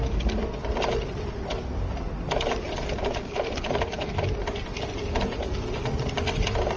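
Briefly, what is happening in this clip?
A bicycle being ridden, its parts giving a continuous fast mechanical clicking and rattling over a steady hum.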